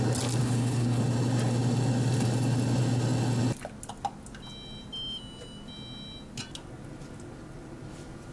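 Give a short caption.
Broccoli florets and a wooden cutting board knocking against a stainless steel bowl, a string of light clicks and taps.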